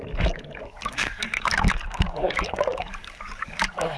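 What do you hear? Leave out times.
Sea water splashing and sloshing around a waterproof action camera as it is carried under the surface and back up by a swimmer, with many sharp crackles and gurgles of water against the housing.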